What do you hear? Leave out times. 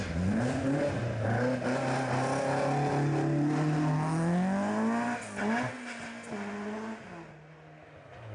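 Rally cars driven hard one after another on a tarmac stage. The engines rev up and drop back again and again through gear changes and corners, including an orange Ford Escort Mk2 and a Citroën C2.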